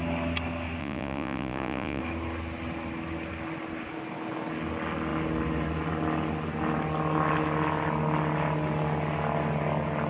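Steady drone of an unseen engine: a low hum made of several level tones that holds its pitch and grows somewhat louder in the second half.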